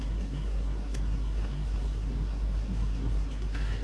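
Steady low electrical mains hum, with a few faint computer keyboard key clicks as a word is typed.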